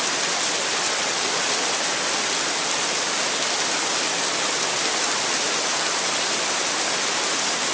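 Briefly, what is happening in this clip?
Heavy downpour of rain, a steady, even hiss that does not change.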